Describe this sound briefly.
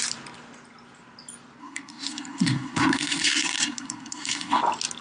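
Pages and cover of a hardcover picture book being handled and turned close to the microphone: paper rustling and crackling in irregular bursts.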